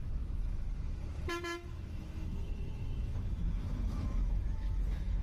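Bus engine and road rumble heard from inside the driver's cabin, with a short horn toot about one and a half seconds in and another starting at the very end.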